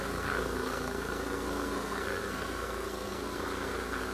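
Vibratory brass case tumbler running with its lid off, a steady motor hum and buzz as the cleaning media and .44 Magnum casings churn in the bowl.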